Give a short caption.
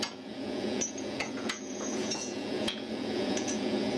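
Hand hammer riveting the pivot of a pair of blacksmith's tongs on the anvil, setting a hot rivet.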